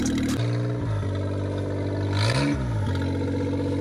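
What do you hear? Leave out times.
Straight-piped F8B three-cylinder engine idling, its header exhausting through a bonnet-exit pipe with no muffler.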